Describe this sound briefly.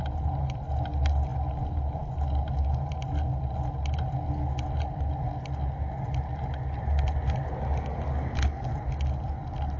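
Steady riding noise picked up by a bicycle-mounted action camera: wind buffeting the microphone with a deep rumble, and tyre noise on the tarmac. Frequent small clicks and rattles come from the bike over the rough, patched road surface.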